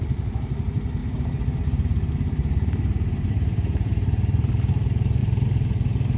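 Mitsubishi L300 pickup's engine running under load as the heavily loaded truck creeps forward, a low pulsing rumble that grows louder and steadier about one and a half seconds in.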